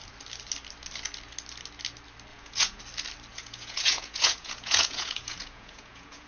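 Wrapper of a trading-card pack being torn open and crinkled by hand, in a few short crackly bursts between about two and a half and four and a half seconds in.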